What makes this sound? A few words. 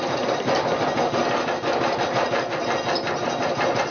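rattle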